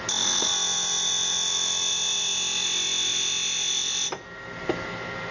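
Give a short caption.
Grinding wheel of a home-built end mill sharpening setup running steadily with a faint hum.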